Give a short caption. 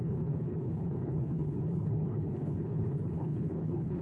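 Airliner cabin noise at cruise: a steady, constant low roar of jet engines and airflow heard from inside the cabin.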